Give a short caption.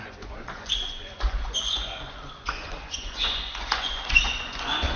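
Table tennis ball clicking sharply off paddles and table.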